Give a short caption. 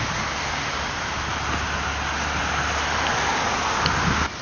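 Wind rumbling on the camera's microphone over a steady outdoor rush that swells.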